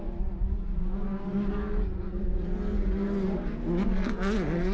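A steady engine drone at an off-road race, holding one pitch with a slight wobble, and a short voice heard about four seconds in.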